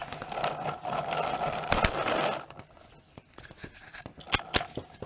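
A last couple of paintball marker shots, then a rough scraping and rustling as the gun and its barrel-mounted camera rub against the inflatable bunker and grass while the player ducks down. Two more sharp cracks come just before four and a half seconds in.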